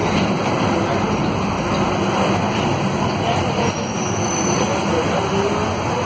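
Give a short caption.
Interior noise of a Volvo B9SALF articulated bus under way: its Volvo D9A diesel running steadily, with road and traffic noise.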